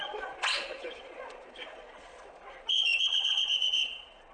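A long latex modelling balloon rubbing and squeaking as it is handled, with one sharp squeak early on. About three seconds in comes a shrill, rapidly trilling whistle lasting about a second.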